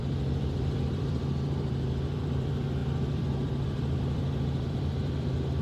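Robinson R44 helicopter in cruise flight, heard inside the cabin: a loud, steady drone of engine and rotors with a strong low hum, holding constant.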